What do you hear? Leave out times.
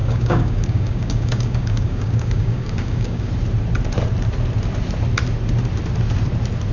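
Laptop keyboard typing, a steady patter of key clicks with a few louder knocks, over a steady low hum.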